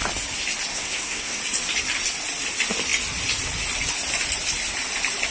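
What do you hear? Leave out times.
Steady rush of hot spring water running through open stone channels and over wet ground, with occasional light footsteps on gravel.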